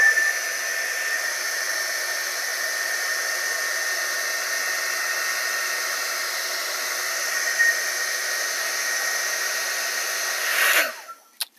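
Handheld heat gun running steadily, a fan whir with a faint high whine, blowing hot air to texture and melt the surface of extruded foam; it is switched off about ten and a half seconds in.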